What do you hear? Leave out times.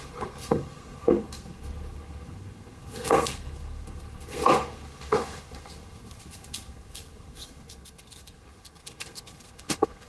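Kitchen knife mincing a carrot on a cutting board.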